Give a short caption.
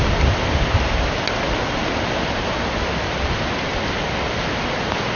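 Steady hiss of moderate rain falling.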